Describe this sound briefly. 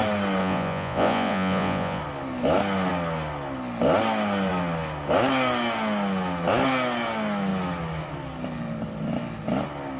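Yamaha RX-King's two-stroke single-cylinder engine revved on the stand through a Nakama Pro Racing 'standar racing' (SR) exhaust.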